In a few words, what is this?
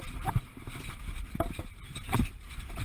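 footsteps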